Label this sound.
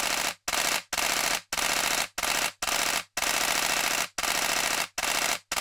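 camera shutter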